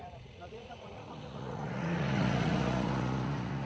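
A small motorcycle or scooter engine approaching along the road, growing steadily louder to a peak about two and a half seconds in and holding there until it cuts off.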